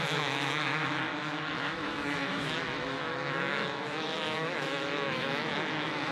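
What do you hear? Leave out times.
Several two-stroke motocross bikes racing, their engines revving up and down through the gears as they pass, with several engine pitches rising and falling over one another.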